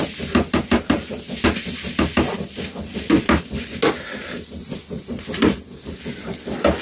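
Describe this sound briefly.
Rapid, irregular clinking and knocking of utensils against kitchenware, as in stirring or handling food while cooking.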